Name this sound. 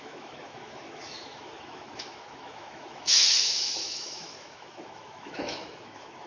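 air brake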